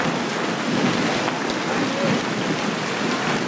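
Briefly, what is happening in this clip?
Heavy hailstorm.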